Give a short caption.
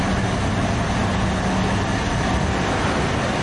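Large bakery oven running: a loud, steady mechanical hum under an even rushing noise.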